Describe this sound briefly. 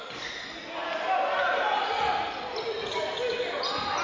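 A basketball bouncing on a hardwood gym floor during play, with players' and spectators' voices ringing through a large hall.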